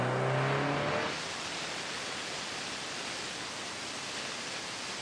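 Turbocharged four-cylinder engine of a Mitsubishi Evo 9 running on a hub dyno, its note rising slowly with a high whine climbing alongside. About a second in, this gives way to a steady, loud rushing noise.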